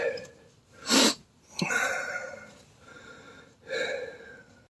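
A man's strained breathing: four short, breathy exhales and grunts, the loudest about a second in, from the exertion of forcing a new rear shock absorber onto its mount.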